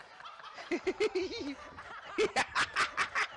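A man laughing hard in two bursts: a quick run of short 'ha' pulses about a second in, then a longer, louder run of about six about two and a half seconds in.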